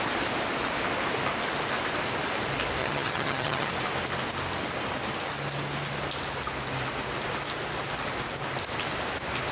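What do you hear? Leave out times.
Heavy rain pouring down, a dense steady hiss with a low hum under it in places.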